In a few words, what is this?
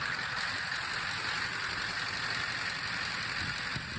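diesel engine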